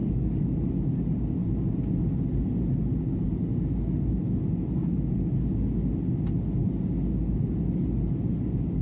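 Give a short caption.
Steady low rumble inside an Airbus A320-family airliner's cabin during descent: jet engine and airflow noise, even and unbroken.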